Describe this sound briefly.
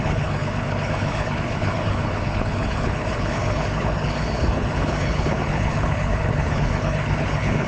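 Dump truck reversing slowly, its diesel engine running steadily under a reversing alarm that beeps over and over at an even pace.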